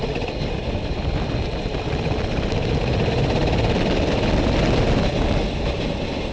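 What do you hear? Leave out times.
Go-kart engine idling.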